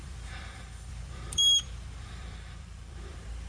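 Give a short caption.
Shimano ForceMaster 800 electric reel's control panel beeping as its buttons are pressed.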